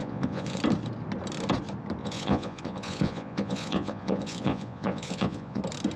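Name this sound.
ratchet wrench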